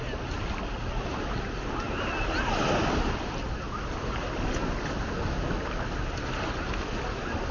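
Small Baltic Sea waves lapping and washing up a sandy shore, a steady wash that swells about two and a half seconds in, with wind buffeting the microphone.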